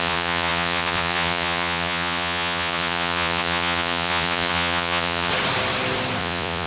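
Steady rushing hiss of flowing stream water.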